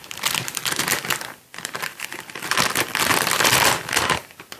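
Plastic Cheetos snack bag crinkling as it is handled and opened, in two spells of rustling with a short lull between.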